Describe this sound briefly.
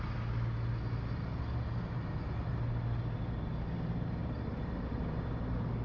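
Street traffic: motor vehicles running close by, a steady low engine sound under a wide wash of road noise.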